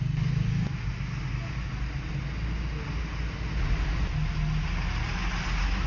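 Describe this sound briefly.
Street traffic: a heavy vehicle's engine running steadily close by.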